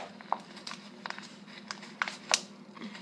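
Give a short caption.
Cloth and a thin plastic water bottle being handled and pressed together.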